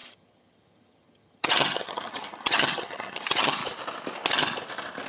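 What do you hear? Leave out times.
A few sharp clicks from the rifle being handled.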